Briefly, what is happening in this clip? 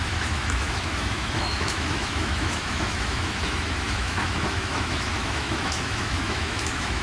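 Heavy rain hitting the windshield and roof of a moving car, heard from inside the car, with scattered sharp drop ticks over a steady low rumble.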